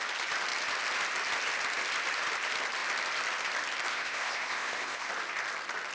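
Audience applauding, a steady dense clapping that eases a little near the end.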